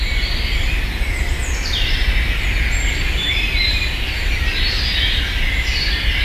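Woodland ambience: many small birds chirping and singing in short rising and falling calls, over a low steady rumble.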